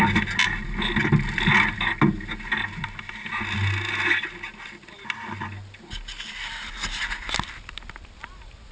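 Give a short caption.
ATV (quad bike) engine running steadily while the quad stands still.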